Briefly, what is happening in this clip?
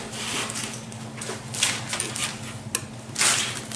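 Scattered light clicks and short rustles of hands fitting a plastic-wrapped TV stand leg and turning a screw into it with a Phillips screwdriver, over a faint steady hum.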